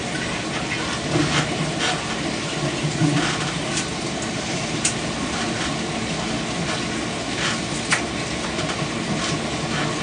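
Steady running water trickling through an aquaponics NFT system's pipes. Several short sharp snaps and rustles are heard as old strawberry leaves are pulled off the plants by hand.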